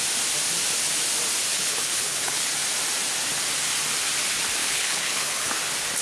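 A steady rushing hiss, with a sharper click near the end.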